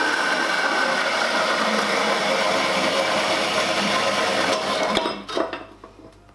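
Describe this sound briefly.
Portable metal-cutting bandsaw running through stainless steel tube on an angled cut, a steady rasping with a thin ringing whine from the blade.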